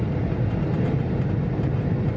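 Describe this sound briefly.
Steady engine and airflow noise heard inside the cabin of a Boeing 777 airliner in flight on its descent, a loud, even low rumble with a faint steady hum above it.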